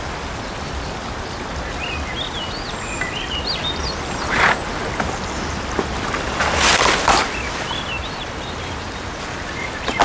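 A few short scraping rustles of a climber against a date palm's rough trunk, the loudest about six and a half seconds in, over a steady outdoor hiss with small birds chirping now and then.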